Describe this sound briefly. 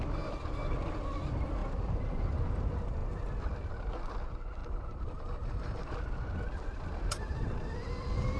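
NIU XQi3 electric motorcycle riding on a dirt trail: its electric motor whines over a heavy rumble of tyres and wind.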